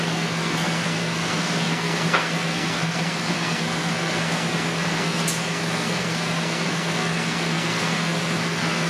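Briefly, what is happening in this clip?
Steady fan noise and hum from commercial kitchen equipment, with a strong low hum note, and a few faint clicks.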